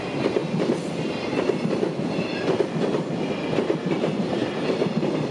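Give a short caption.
Freight train hauled by an EF210 electric locomotive passing a level crossing at speed: a long, steady rumble and clatter of wagon wheels on the rails.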